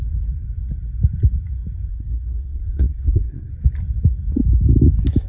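A ladle knocking and scraping in a stainless steel pot of chili as it is served, with scattered light clicks and dull thumps over a low handling rumble.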